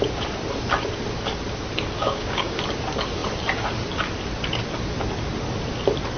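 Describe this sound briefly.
Close-up chewing of soft spiral macaroni and cheese, faint and wet, with a few light clicks.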